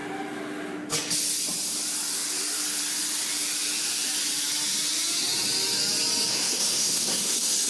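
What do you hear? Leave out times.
CNC router spindle with its fifth tool freshly loaded by the automatic tool changer.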